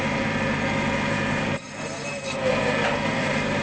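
Steady mechanical hum of running shop machinery, which dips briefly about two seconds in.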